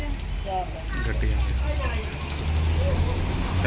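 Several people talking quietly over a steady low rumble, with one short louder voice near the end.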